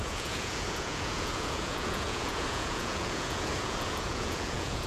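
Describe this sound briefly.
Rough sea surging and washing against rocks, with wind buffeting the microphone.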